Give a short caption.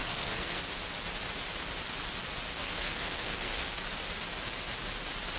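Steady hiss of recording noise, strongest in the high end, with a few small clicks scattered through it.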